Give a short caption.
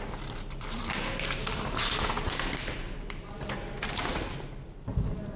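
Paper pages of an instruction manual being leafed through and smoothed by hand, rustling and crackling.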